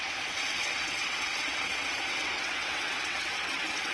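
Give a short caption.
Steady hiss of rain and wet-road noise heard from inside a moving vehicle, with a mechanical rattle from the vehicle.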